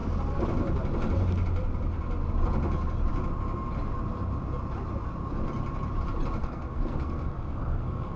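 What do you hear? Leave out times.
Irisbus Cristalis ETB18 trolleybus standing at a stop, giving off a steady high electrical whine that slowly sinks a little in pitch, over a low hum.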